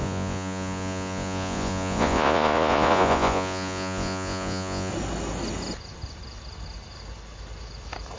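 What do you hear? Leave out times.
Aerial firework display shells bursting in the sky: several sharp bangs.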